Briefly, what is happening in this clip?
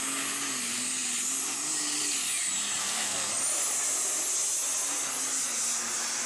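Modified pulling tractor running flat out under load as it drags the weight sled down the track: a loud high rushing, whistling engine noise over a low engine note that wavers.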